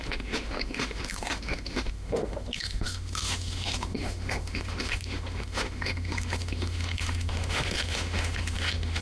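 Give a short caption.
Close-miked chewing and biting of a McDonald's sausage patty and hash brown: a steady run of many small sharp mouth clicks and smacks, with a few louder bites.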